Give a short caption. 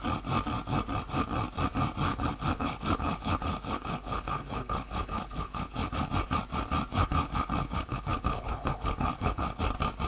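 A small ridged plastic washboard worn on the chest, scraped rapidly by hand in a steady rhythm.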